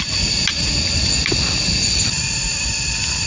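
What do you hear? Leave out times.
Steady, high-pitched insect chorus, with sharp crackles and pops from a wood campfire.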